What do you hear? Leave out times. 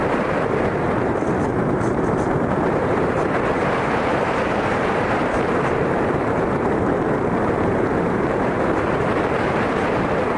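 RC plane in flight heard from on board: the motor's steady noise mixed with rushing air on the microphone, loud and unchanging throughout.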